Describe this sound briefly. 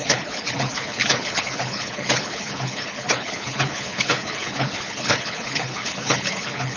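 Automatic flow-wrapping packaging machine running as it wraps energy balls.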